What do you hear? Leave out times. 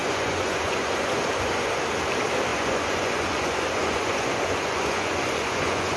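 Steady rush of a muddy forest river.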